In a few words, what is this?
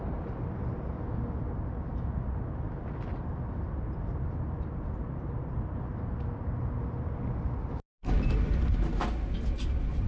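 fireworks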